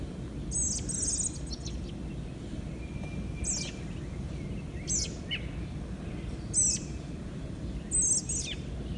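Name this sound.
robin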